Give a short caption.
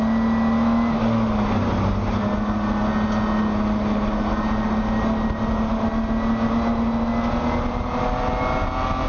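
Spec E30 BMW race car's straight-six engine heard from inside the cabin, pulling hard under load with its note climbing steadily in pitch.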